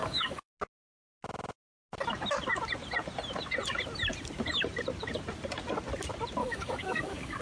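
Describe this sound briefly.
A flock of young chickens clucking and peeping while they feed.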